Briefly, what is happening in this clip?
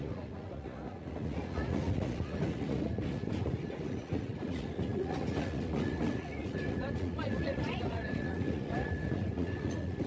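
Open-air passenger train car rolling along the track: a steady rumble with the clatter of wheels over the rails.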